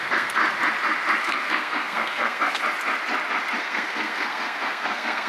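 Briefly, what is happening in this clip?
Exhaust beats of the JNR Class C62 steam locomotive C62 3, not yet in view, chuffing in a rapid, even rhythm over a steady hiss.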